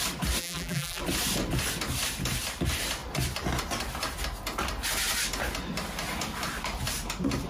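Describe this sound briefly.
Lahmacun dough being worked by hand.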